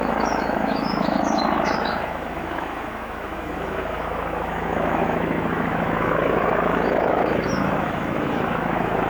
Soundscapes > Other
A recording of an Helicopter circling above when I was at an RSPB site.
birds, gentle, helicopter, outdoors, wind